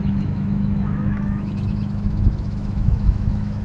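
Steady low hum of a running motor, with a faint short chirp about a second in.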